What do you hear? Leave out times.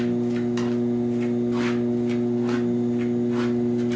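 ProForm 745CS treadmill running with a steady motor hum.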